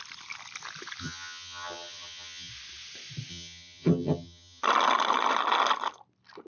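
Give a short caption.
A drink poured from a can into a glass right at the microphone, with a steady hiss and fine crackle. A few clicks follow.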